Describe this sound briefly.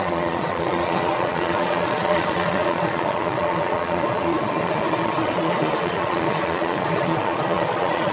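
Large electric band saw running steadily as a log is fed through the blade and ripped lengthwise.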